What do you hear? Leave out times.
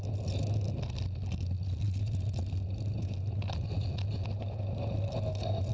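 Steady rumble and rattle of a moving bicycle heard from a camera riding on it: tyres rolling along a dirt and paved path, with wind on the microphone.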